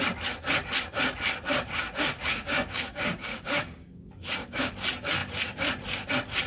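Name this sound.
hand saw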